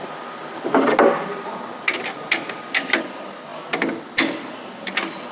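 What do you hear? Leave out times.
Irregular clicks, clanks and scrapes of metal clamp bands being fitted back by hand around a truck's spin-on air dryer cartridge.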